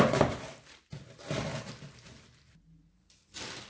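Rolling pin crushing Lotus biscuits inside a plastic freezer bag: two heavy thuds with crunching, one at the start and one about a second later, each dying away quickly.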